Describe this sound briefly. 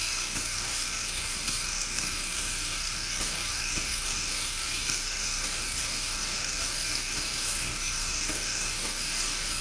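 A steady whirring hiss, even in level throughout, with faint light ticks in it.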